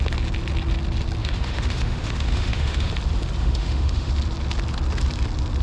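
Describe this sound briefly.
Lime electric scooter rolling over gravel and dirt.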